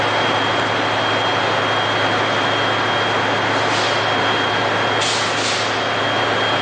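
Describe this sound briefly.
Steady drone of Metra diesel passenger locomotives running at the station platform.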